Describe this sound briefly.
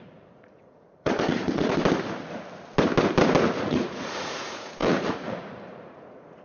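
Wolff Universe firework shots going off: two quick volleys of sharp bangs.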